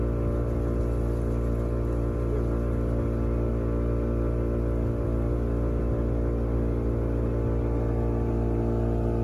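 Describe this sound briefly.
Motorboat engine running steadily at a constant cruising speed, with the rush of water along the hull beneath it.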